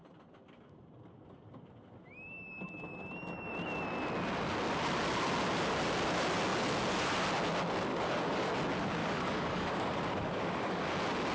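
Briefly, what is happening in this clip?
Wooden roller coaster train running on its track, heard from a rider's microphones in the front car.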